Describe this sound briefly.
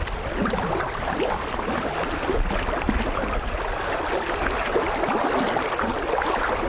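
Moving water splashing and rushing, with wind buffeting the microphone.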